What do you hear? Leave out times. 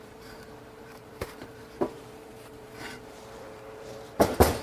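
Knocks and clatters of wooden bagel boards being handled in the oven.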